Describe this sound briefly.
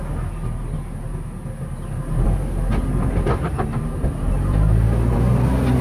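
JCB backhoe loader's diesel engine running as its front bucket tips a load of dirt into a dump truck.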